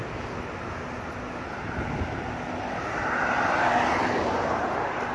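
A passing vehicle: its rushing noise swells to a peak about three and a half seconds in, then fades away.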